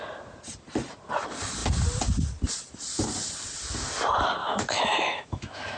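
A paper sticker strip being handled and smoothed down onto a planner page: scattered light taps, a few soft thumps about one and a half seconds in, then rubbing and rustling of fingers over paper.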